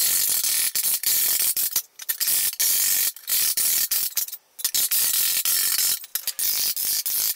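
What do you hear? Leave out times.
Angle grinder with a coarse flap wheel grinding a hollow into wet, freshly cut log wood. The loud, rough grinding noise breaks off briefly again and again.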